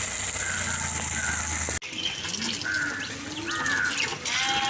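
Water from a standpipe tap gushing and splashing over a person's head and shoulders, a steady hiss that cuts off abruptly about two seconds in. Birds then call in short repeated notes.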